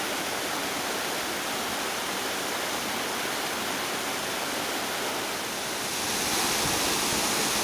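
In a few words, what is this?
waterfall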